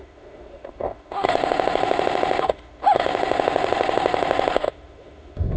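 Electric airsoft rifle firing two full-auto bursts, a rapid even rattle of about fifteen shots a second, the second burst a little longer, with a short pause between.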